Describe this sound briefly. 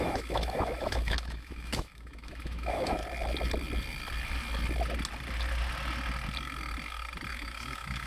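Mountain bike ridden along a forest trail, heard from a handlebar-mounted camera: wind buffeting the microphone and the bike rattling over rough ground.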